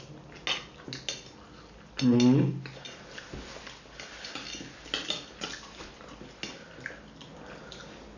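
Cutlery clinking and scraping against dishes during a meal, in scattered sharp clicks. About two seconds in, a short voiced exclamation is the loudest sound.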